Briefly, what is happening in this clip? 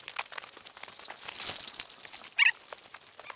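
Footsteps and the crunch and swish of walking along a leaf-littered forest trail into grass, a dense run of small crackles.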